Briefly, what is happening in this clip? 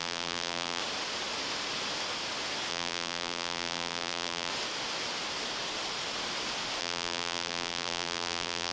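Waterfall: a steady, loud rush of water pouring down over rocks, unchanging throughout.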